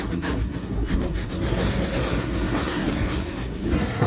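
Felt-tip markers rubbing on paper in many quick back-and-forth strokes as an area is coloured in, faint.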